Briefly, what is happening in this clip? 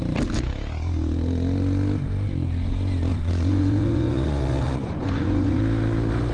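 Dirt bike engine running under load on a rough, rocky uphill trail, the revs rising and falling with the throttle. Several sharp knocks and rattles come from the bike hitting rocks and bumps.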